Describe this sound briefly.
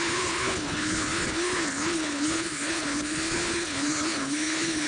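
A small engine on lawn equipment runs at high speed without a break.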